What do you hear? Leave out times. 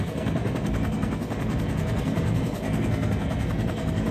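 Helicopter in flight heard from inside its cabin: a loud, steady rotor and engine sound with a rapid, even thumping of the blades.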